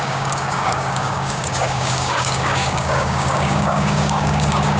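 A dog giving a run of short, high whimpers over a steady low hum that grows louder toward the end.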